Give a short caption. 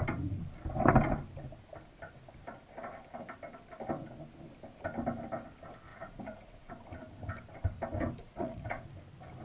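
Underwater sound picked up by a submerged camera: low, uneven rumbling of water moving around the housing.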